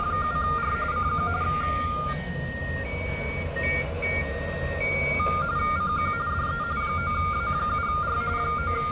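Amateur radio teletype (RTTY) signal from a shortwave receiver, a rapid warble of two close tones alternating as the characters are keyed; the decoded text shows a station calling CQ. For about three seconds midway the warble stops and scattered short, higher beeps are heard before it returns, over a steady low hum.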